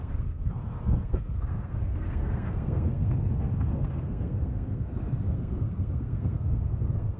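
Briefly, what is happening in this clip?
Wind buffeting the microphone of a camera riding on an electric mountainboard, over a steady rumble from the board's wheels rolling on a dirt trail. A thin pitched whine rises and falls now and then, as the board speeds up and slows.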